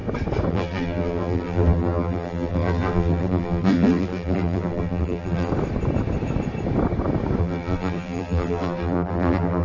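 Express train running on the rails: a steady rumble with scattered clicks as the wheels clatter over rail joints.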